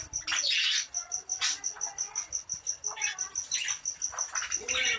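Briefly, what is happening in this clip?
Budgerigar flock chattering and calling.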